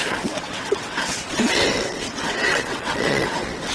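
Dry fishing groundbait being rubbed through a sieve by hand: a rhythmic rustling hiss that swells with each stroke, roughly twice a second.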